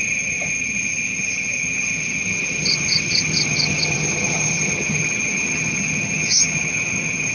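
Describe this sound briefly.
Night insect chorus of crickets and other insects.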